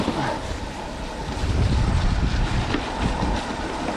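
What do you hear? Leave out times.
Mountain bike riding fast down a dirt trail.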